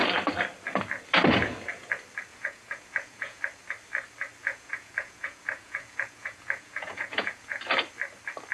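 A heavy thump about one and a half seconds in, then a time bomb's clockwork fuse ticking steadily, about four to five ticks a second: the sign that the bomb is set and counting down.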